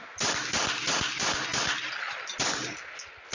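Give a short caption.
Semi-automatic, striker-fired Suomi build firing strings of single shots in quick succession.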